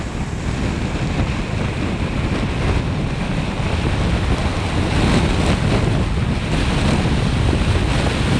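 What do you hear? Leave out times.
Road and wind noise from a moving car, with wind buffeting the microphone, growing steadily louder.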